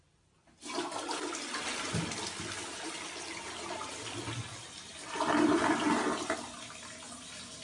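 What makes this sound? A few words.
water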